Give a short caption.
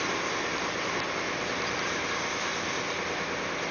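Dump truck engine running steadily while driving along a road, with tyre and road noise, heard from on board.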